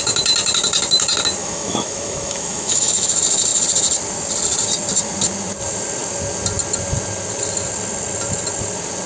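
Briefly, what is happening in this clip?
Slag being cleaned off a fresh stick weld on thin square steel tube with a hand tool.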